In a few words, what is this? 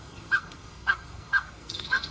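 bird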